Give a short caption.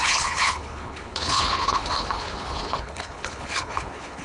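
Black-tinted wet concrete mix poured from a plastic cup and scraped out with a wooden paddle pop stick.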